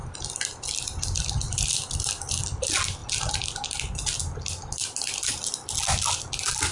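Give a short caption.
Plastic-wrapped garment packets and cardboard boxes being handled: irregular crinkling and rustling of plastic, with a few sharper knocks.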